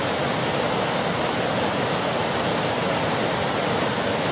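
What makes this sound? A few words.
waterfall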